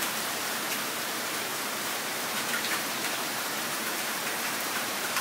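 Steady rain falling on wet pavement and parked cars, with scattered sharper drop ticks.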